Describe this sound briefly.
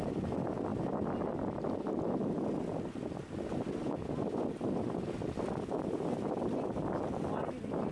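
Wind buffeting the microphone in uneven gusts over the wash of the sea around a moving boat.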